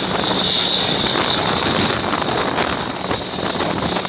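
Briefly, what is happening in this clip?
Boeing 777-200ER's twin turbofan engines running at low power as the airliner rolls slowly along the runway after landing.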